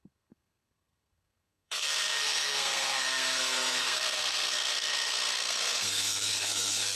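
Angle grinder with an abrasive disc grinding the edge of a steel blade: a loud, harsh grinding hiss over the motor's whine that starts abruptly about one and a half seconds in, after near silence with two faint clicks.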